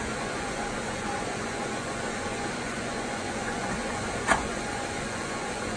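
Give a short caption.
Steady fan and air-handling whir with a faint hum.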